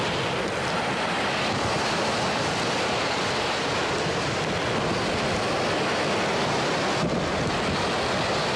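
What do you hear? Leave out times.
Rough surf, whipped up by a typhoon, breaking and washing up a sandy beach, with gusty wind buffeting the microphone.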